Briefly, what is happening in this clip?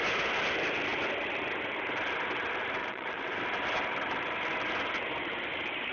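Tracked site dumper's engine running loudly and steadily as the machine is driven round in a doughnut.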